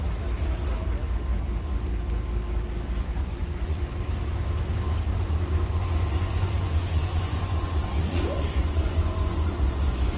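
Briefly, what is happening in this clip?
Pakistan Railways diesel-electric locomotive idling with a steady, deep engine rumble.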